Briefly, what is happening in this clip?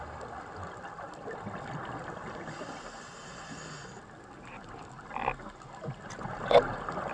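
Muffled underwater noise picked up through a camera's dive housing.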